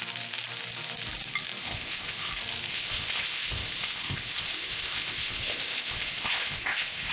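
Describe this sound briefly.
Butter, minced garlic and raw shrimp frying in olive oil in a nonstick pan, sizzling, with a wooden spoon stirring and knocking against the pan.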